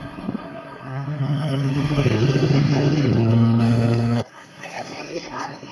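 An engine running with a steady low hum, growing louder from about half a second in and cutting off suddenly about four seconds in.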